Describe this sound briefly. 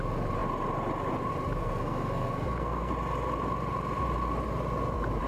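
Suzuki V-Strom SX 250's single-cylinder engine running steadily while the motorcycle is ridden along a dirt track, with a constant high whine over the engine rumble.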